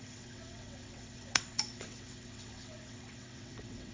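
Two sharp metallic clinks about one and a half seconds in, a quarter second apart, the first much louder: small metal parts of a military medal knocking together or dropping onto the table, against a faint steady hum.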